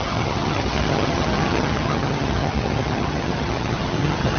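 Ocean surf: small waves breaking and washing through shallow water, a steady rush, with a deeper rumble near the end.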